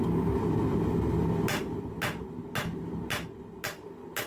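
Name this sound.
hammer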